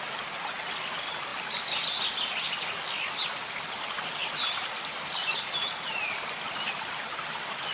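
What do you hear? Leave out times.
Water of a stream running steadily, with birds chirping on top in several spells of quick, high, falling notes.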